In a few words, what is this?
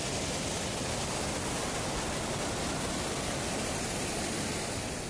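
stream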